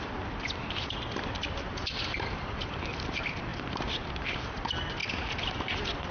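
Tennis balls struck by rackets during a doubles rally on a hard court: several sharp pops a couple of seconds apart, among quick footsteps and shuffling on the court.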